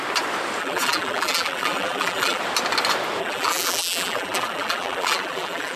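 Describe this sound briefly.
Small plastic clicks and light knocks as a backpacking gas stove is put together by hand: a fold-out plastic stand is snapped onto a gas canister and the burner is screwed onto it.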